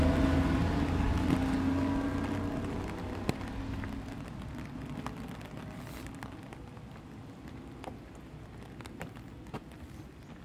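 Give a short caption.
A truck drives past on a wet road.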